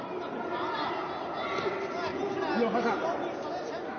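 Crowd chatter in a large hall: many voices talking and calling out over one another at once.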